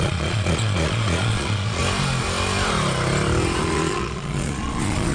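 Motorcycle engine running, its pitch rising and falling several times as it revs.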